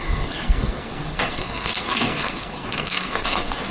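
Baking paper lining a metal cake tin crinkling and rustling as a hand grips its edge to lift the baked bread out. The crinkles come in a few short bursts over the second half.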